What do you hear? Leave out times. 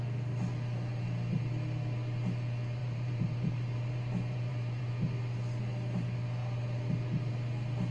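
A steady low hum.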